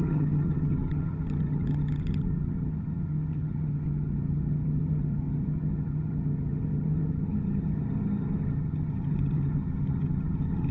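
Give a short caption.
Chevrolet Corvette's V8 engine heard from inside the cabin as it is driven on a wet track. The engine note rises and falls several times as it accelerates and eases off.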